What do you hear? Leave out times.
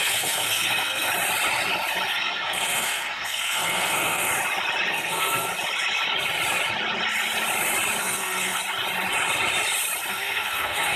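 Oxy-acetylene torch flame hissing steadily against the steel of a rear brake rotor, heating it to free the rotor where it is seized to the hub.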